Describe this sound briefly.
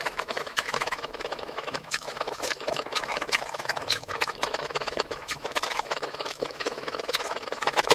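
Close-miked eating sounds: dense wet chewing and mouth smacking, one small click after another.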